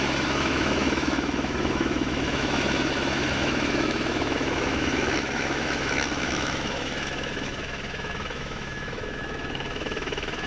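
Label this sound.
helicopter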